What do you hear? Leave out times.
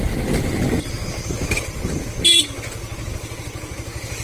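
Motorcycle on the road.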